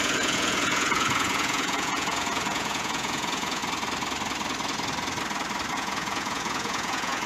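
Ford 5880 tractor's diesel engine running steadily, easing slightly quieter about one and a half seconds in.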